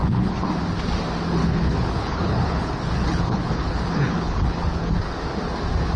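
Wind buffeting the microphone over choppy water, with a low steady hum and a few light knocks.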